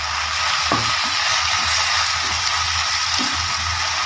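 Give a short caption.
Sliced okra sizzling with a steady hiss as it is stir-fried in oil alone, without water, in a pan. A spatula scrapes and knocks against the pan now and then.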